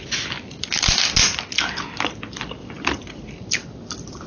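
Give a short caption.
Close-miked eating sounds: crab and prawn shells being cracked and pulled apart by hand, with crunching and wet chewing of sauced seafood. The cracks and crunches come irregularly, with a few louder bursts.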